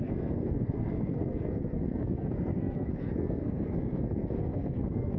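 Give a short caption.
Steady, loud wind rushing over the microphone of a camera riding on a paraglider wing in flight, with a faint thin steady tone running under it.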